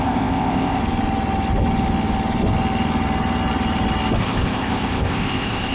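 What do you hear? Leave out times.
A small vehicle engine running steadily.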